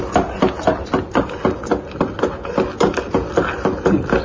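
Steel spoon stirring thick ragi porridge in a stainless steel pot, clinking against the pot's sides about three times a second. Near the end, water is poured in from a steel vessel.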